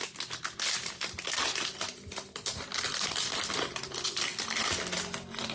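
Trading-card pack wrapper crinkling and crackling irregularly as it is opened and the cards are handled.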